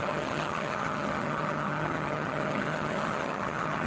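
Steady engine hum from boats, over a continuous wash of sea water and wind.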